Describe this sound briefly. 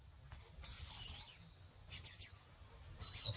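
A run of high-pitched animal calls: several quick sweeping chirps and one longer arching call.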